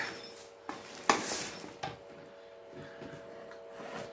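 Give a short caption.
Scattered clicks, knocks and rustles of gaming-chair parts and their packaging being handled and unpacked.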